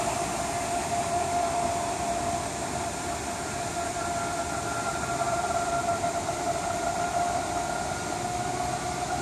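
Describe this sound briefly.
RC catamaran boat's motor running at speed with a steady high whine.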